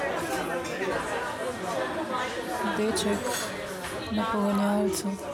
cafe cafetino, old town, Ljubljana - streams ... passers by, radio, words, reflections, times
sitting by the window, looking outside, inner and outer through words, voices, short radio with my phone and radio aporee
Ljubljana, Slovenia